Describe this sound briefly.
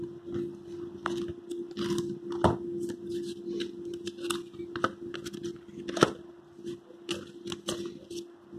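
Cardboard box being opened and a folded paper leaflet handled: scattered crinkles, taps and rustles.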